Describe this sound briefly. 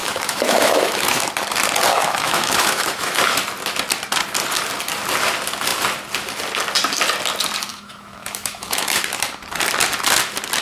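Kettle-cooked potato chips poured from their foil-lined snack bag into a plastic bowl.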